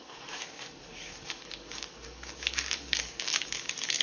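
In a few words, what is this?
card pack wrapper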